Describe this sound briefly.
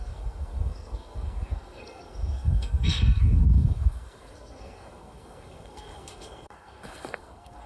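Hand trowel digging into soil.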